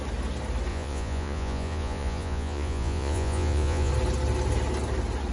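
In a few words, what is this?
aquarium sump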